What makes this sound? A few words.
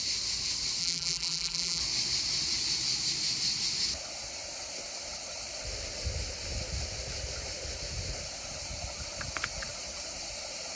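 insects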